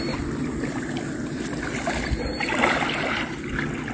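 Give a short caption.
Small river waves lapping faintly on a sandy shore.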